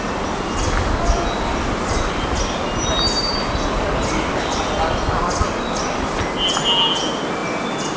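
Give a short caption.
Cloud-forest ambience with birds calling.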